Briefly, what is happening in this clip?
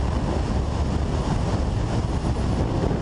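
Steady wind rush and road noise of a Kawasaki ZZR 1400 sport motorcycle ridden at speed, the wind heavy and buffeting on the microphone.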